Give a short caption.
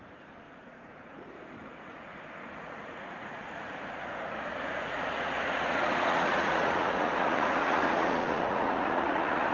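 Narrow-gauge steam locomotive standing with steam blowing off.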